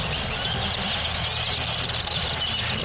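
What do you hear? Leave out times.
A huge flock of birds perched on power lines, hundreds of them chirping and squealing at once in a dense, continuous chorus, over a low, steady rumble of traffic or an idling engine.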